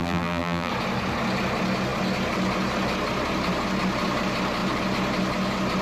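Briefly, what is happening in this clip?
Inboard boat engine running steadily, heard from its open engine compartment.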